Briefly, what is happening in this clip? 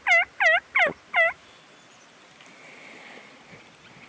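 Turkey yelps, most likely made on a mouth diaphragm call: a steady series of short scooped notes over heavy wind noise that cuts off abruptly.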